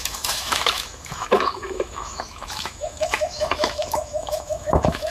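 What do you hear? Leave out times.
Scattered knocks and rustles of stream stones and dry leaves being moved by hand while searching for river crabs.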